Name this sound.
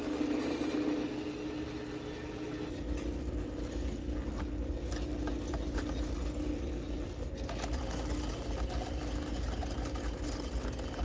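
drain snake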